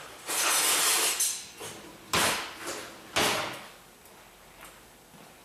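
Off-screen household clatter: a sliding, scraping noise for about a second, then two sharp knocks about a second apart.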